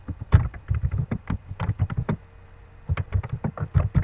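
Typing on a computer keyboard: a run of quick, irregular keystrokes with a short pause a little past the middle.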